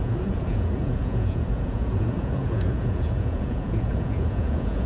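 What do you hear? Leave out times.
Road noise of a car driving at highway speed: a steady low rumble of tyres and engine.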